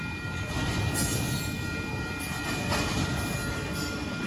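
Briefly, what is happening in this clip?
Double-stack intermodal freight cars rolling past at a grade crossing: a steady, loud rumble and rattle of wheels and cars. The crossing's warning bell rings steadily through it.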